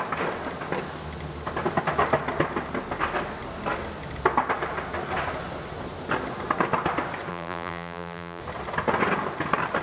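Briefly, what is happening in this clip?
Large fireworks display going off in rapid volleys.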